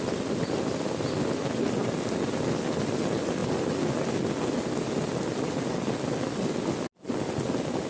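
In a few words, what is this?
rain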